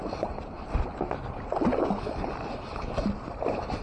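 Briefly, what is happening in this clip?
River water splashing and gurgling in irregular surges.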